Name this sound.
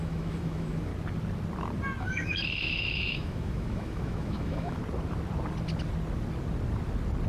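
songbird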